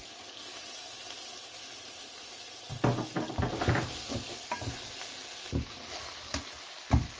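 Spinach-and-chicken curry sizzling in an aluminium pot, then from about two and a half seconds in, spoons stirring and scraping through it with scattered knocks against the pot, the sharpest near the end.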